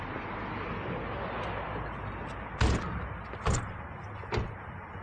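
Car doors being shut: three thuds, each about a second apart, the first the loudest.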